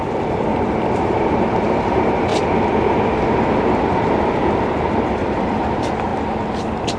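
A vehicle passing nearby: a broad low rumble that swells to a peak around the middle and then fades, with a few faint clicks.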